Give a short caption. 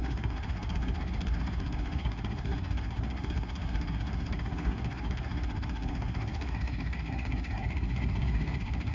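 Kubota combine harvester's diesel engine running at a steady idle, an even low drone with no change in speed.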